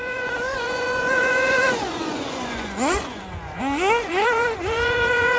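Nitro engine of a Kyosho MP9 TKI4 RC buggy held at high revs for about two seconds, then falling away as the throttle is released. A few quick throttle blips follow, and it climbs back to full revs for the last second or so. The engine is new and still tuned a bit rich.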